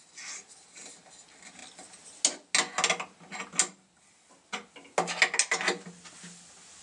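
Ratchet spanner clicking in two short runs of sharp clicks, about two and a half and five seconds in, as a pressure gauge is screwed tight into an air compressor's manifold.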